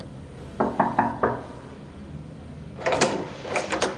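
Knuckles knocking on a wooden front door, four quick raps about a second in. Near the end comes a louder clatter as the door is unlatched and opened.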